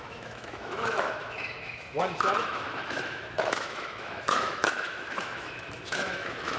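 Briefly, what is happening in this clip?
Pickleball rally on an indoor court: repeated sharp pops of paddles striking the hollow plastic ball and the ball bouncing on the hard court, echoing in a large hall. A few short rising squeaks of shoes on the court come in between, over a background of voices.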